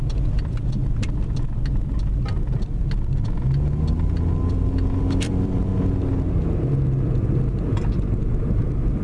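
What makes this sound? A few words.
car engine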